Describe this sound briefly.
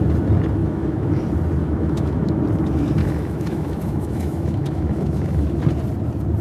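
Steady low rumble of road and engine noise inside a moving car's cabin, with a few faint clicks.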